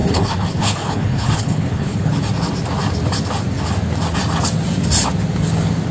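A pen writing on paper: faint, short scratchy strokes as a word is written out.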